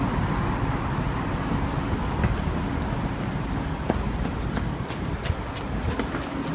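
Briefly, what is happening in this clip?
City street ambience: steady traffic noise with a low hum, and scattered footstep clicks from walking on the pavement.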